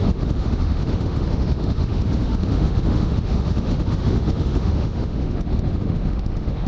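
Steady road noise from a vehicle on the move: wind rushing over the onboard camera's microphone, with engine and tyre rumble underneath.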